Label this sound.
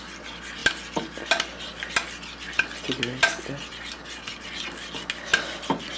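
spoon stirring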